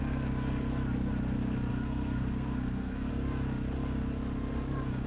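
Suzuki ATV engine running steadily as the quad rides along a dirt trail. A faint high whine, wavering slightly in pitch, sits above the engine note.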